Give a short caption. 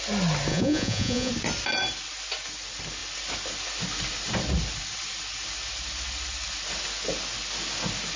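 Chops and sausages frying in a pan with a steady sizzle.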